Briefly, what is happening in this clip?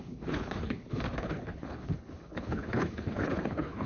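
A cardboard shoebox and its lid handled close to the microphone: repeated knocks and thumps with scraping and rustling.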